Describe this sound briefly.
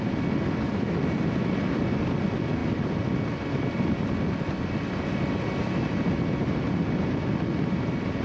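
Outboard motor of a bass boat running steadily at speed, with wind rushing past and the hull running over the water; a few faint steady whining tones sit above the dense rumble.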